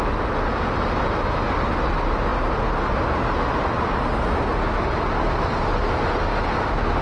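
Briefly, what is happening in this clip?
Steady outdoor background noise: an even low rumble with hiss above it and no distinct events.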